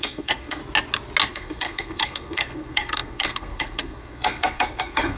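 A spoon clinking against the inside of a glass carafe while stirring steeped coffee grounds in hot water: rapid, uneven clinks, several a second, loudest in a burst near the end, then stopping.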